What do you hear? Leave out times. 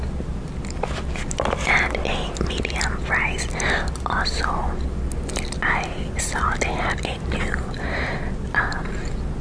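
Close-miked ASMR eating sounds of a person biting into a McDonald's Quarter Pounder burger and chewing it.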